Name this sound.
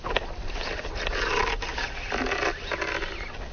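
caller rod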